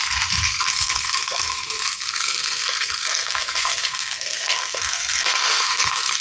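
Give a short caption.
A pile of dry brush and palm fronds burning, crackling over a steady hiss.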